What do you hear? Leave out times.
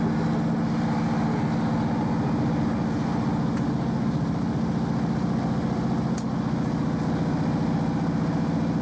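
Inside a Class 153 single-car diesel railcar under way.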